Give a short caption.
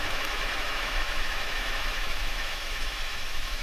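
Steady background hiss with a faint low hum, the room noise and microphone noise floor heard with the recorder's noise suppression set to zero dB, unprocessed.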